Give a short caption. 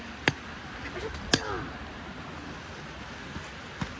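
Hammer driving tent stakes.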